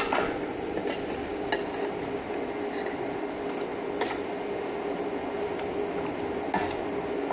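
A stainless steel ladle clinks against a metal bowl and pot rim as pineapple and tomato pieces are scooped into a pot of boiling broth. About five sharp clinks, the loudest near the end, over a steady low hum.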